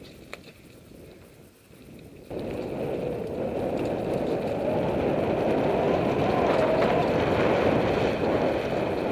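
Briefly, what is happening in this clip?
Mountain bike being ridden along a dirt forest singletrack.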